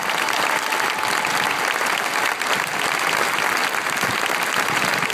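Large stadium crowd applauding: a steady, dense wash of thousands of hands clapping.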